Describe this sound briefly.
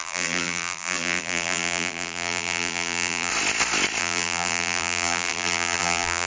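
Small petrol engine of a used Maruyama brush cutter starting up and idling.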